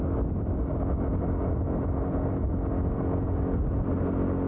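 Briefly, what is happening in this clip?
Harley-Davidson Sportster S's 1250 Revolution Max V-twin running through its stock exhaust on the move.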